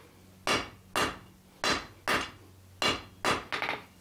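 Hand hammer striking hot S7 tool steel on an anvil: about seven ringing blows at an uneven pace of roughly two a second, with a quick rattle of light clinks near the end. This is hand-forging, beveling and rounding a leaf shape.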